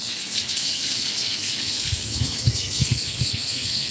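Outdoor background of small birds chirping over a steady hiss, with a few soft low thumps in the middle.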